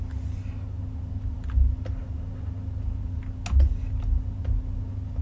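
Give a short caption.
Irregular clicks of a computer mouse and keyboard, about a dozen, some with a dull thump, as deformer points are placed one by one. A steady low hum runs underneath.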